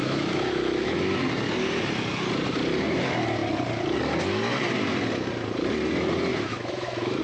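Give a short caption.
Kawasaki KLX140RF's four-stroke single-cylinder dirt bike engine revving up and down over and over as it is ridden through deep, sloppy mud and puddles.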